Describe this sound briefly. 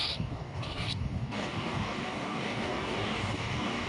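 Outdoor background rumble, like distant traffic.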